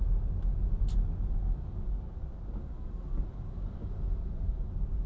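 Low rumble of a car's engine and tyres on a wet road, heard from inside the cabin, easing off about one and a half seconds in. A brief high hiss about half a second in.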